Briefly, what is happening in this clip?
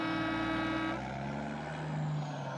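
Heavy truck engine running steadily.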